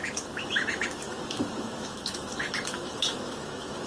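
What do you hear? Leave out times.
Ducklings peeping, many short high calls in irregular clusters, with light splashing of bathtub water as they paddle and dabble.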